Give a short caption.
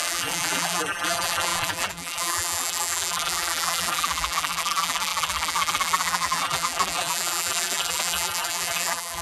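Electric hand drill running under load, its bit grinding around the edge of a hole in a steel tractor hitch to enlarge it for a 5/8-inch hitch pin.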